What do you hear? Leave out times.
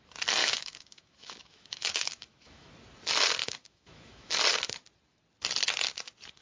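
Fluffy white slime shaped into ice-cream cones being squeezed and crushed by hand.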